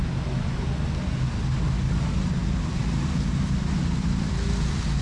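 Steady low rumble of outdoor city ambience, with wind buffeting the microphone.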